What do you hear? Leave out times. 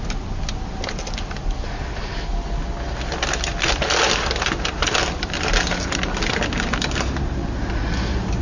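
Plastic sheeting crinkling.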